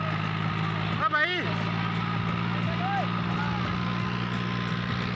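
John Deere 5105 tractor's three-cylinder diesel engine running steadily under load while pulling a harrow through ploughed soil. A man shouts briefly about a second in.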